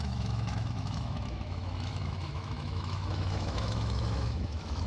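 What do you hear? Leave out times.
Bounty Hunter monster truck's engine running loud under throttle.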